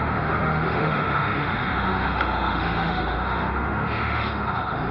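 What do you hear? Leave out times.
Go-kart engine running under throttle from on board, its pitch dipping and rising again and again as the kart slows for corners and accelerates out.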